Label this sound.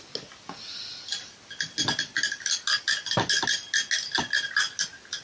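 painting tools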